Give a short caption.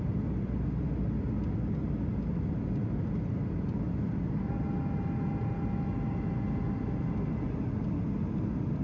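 Steady low rumble inside a Boeing 737-900 cabin in flight, heard from a window seat over the wing: the CFM56-7B engines and airflow over the extended flaps on approach.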